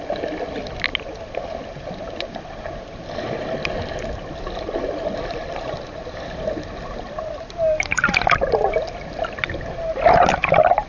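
Water heard through an underwater camera: a steady muffled underwater hum, broken twice by loud gurgling bursts about two-thirds of the way in and again near the end.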